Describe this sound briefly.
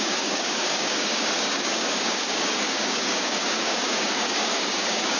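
Waterfall pouring steadily: an even, unbroken rush of falling water, with almost no low rumble.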